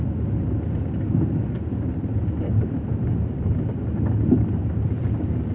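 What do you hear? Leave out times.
Car driving slowly over a muddy, stony dirt road: a steady low rumble of engine and tyres, with a few faint ticks.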